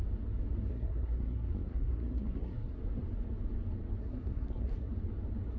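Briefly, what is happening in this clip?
Steady road noise inside a moving car's cabin: a continuous low rumble of tyres and engine while cruising on a motorway.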